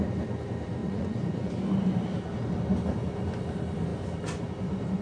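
Interior of a Montreux–Oberland Bernois metre-gauge electric train running downhill: a steady rumble of wheels on rail, with one sharp click from the track about four seconds in.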